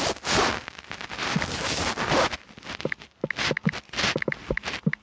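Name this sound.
phone typing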